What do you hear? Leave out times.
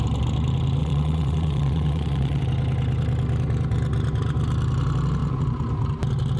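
Twin-turbo 427 cubic-inch LS V8 in a drag Camaro running steadily at the starting line.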